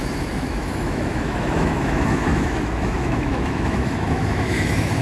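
Steady city street traffic with city bus engines running and tyre noise as vehicles move along the avenue.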